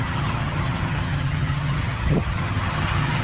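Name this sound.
traffic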